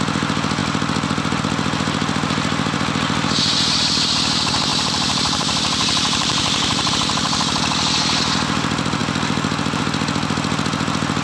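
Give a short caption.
Engine of a homemade circular sawmill running steadily, driving the big saw blade through johar wood.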